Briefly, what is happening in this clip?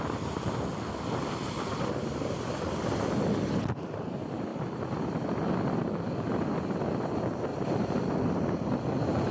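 Strong wind buffeting the microphone in a steady loud rumble, over rough surf breaking against a rocky seawall.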